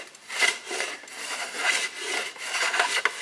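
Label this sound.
hand plane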